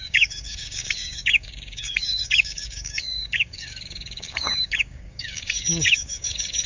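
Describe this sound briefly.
Red-headed prenjak, a small songbird, singing energetically.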